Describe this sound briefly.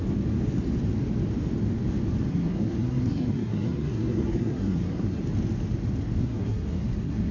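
Cabin noise of a Boeing 737 Next Generation rolling out on the runway after touchdown, spoilers raised: a loud, steady low rumble from the engines and the wheels on the wet runway.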